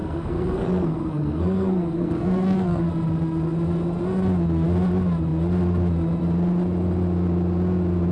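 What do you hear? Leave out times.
250-size FPV quadcopter's motors and propellers whining, heard from the drone's onboard camera.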